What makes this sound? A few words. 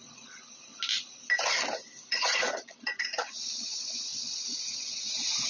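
cooking pot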